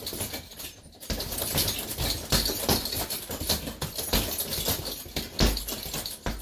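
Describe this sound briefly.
Bare-knuckle punches landing on a hanging heavy bag in quick, uneven flurries, each hit thudding and setting the chain and swivel at the top jingling. The fitting at the top is loose, so it jingles more than usual.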